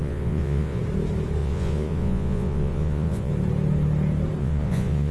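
Steady low motor rumble, like an engine running, with a couple of faint clicks about three and five seconds in.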